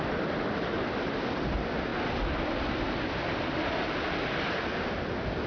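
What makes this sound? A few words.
ocean waves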